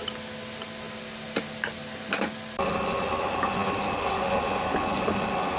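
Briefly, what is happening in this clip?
Scattered sharp taps and clicks of hand tools (steel square, pen and marking gauge) set down and worked on a pine board, over a steady electrical hum.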